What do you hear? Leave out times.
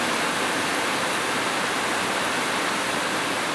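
Heavy rain pouring steadily onto corrugated metal roofs: a dense, even hiss.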